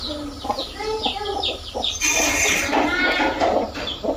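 Domestic chickens clucking and calling over and over, with high chirps falling in pitch, plus a brief rustle about two seconds in.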